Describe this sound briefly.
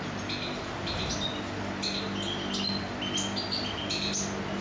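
European goldfinches at the nest making many short, thin, high chirps and squeaks, the begging and feeding calls of a parent with five-day-old chicks.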